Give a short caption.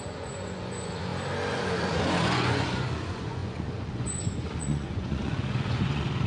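A motor scooter with two riders passing close by in the opposite direction.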